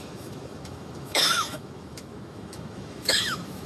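A person coughing twice, two short sharp coughs about two seconds apart.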